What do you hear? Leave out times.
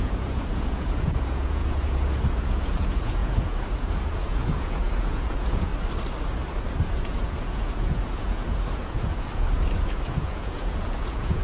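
Heavy rain falling steadily.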